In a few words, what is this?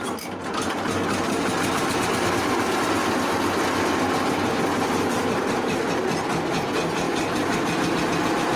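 diesel engine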